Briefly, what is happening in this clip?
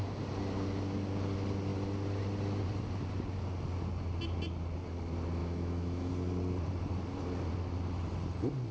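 Motorcycle engine running steadily while riding in traffic.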